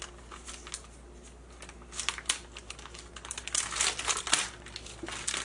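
Crinkling and crackling of the thin protective plastic film on a new cable modem as it is handled and peeled. It comes as a run of small irregular clicks that starts about two seconds in.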